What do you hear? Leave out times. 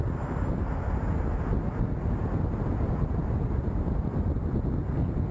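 Steady wind rumble on the microphone from riding at speed on a Begode T4 electric unicycle, mixed with tyre and road noise.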